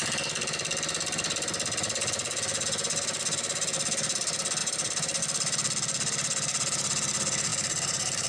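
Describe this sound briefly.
Gouge cutting into a spinning cherry platter blank on a wood lathe, a steady rough shearing hiss over the lathe's hum: an aggressive roughing cut taking the weight off the blank.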